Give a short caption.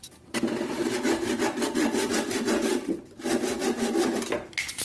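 A handsaw cutting a wooden board in quick back-and-forth strokes.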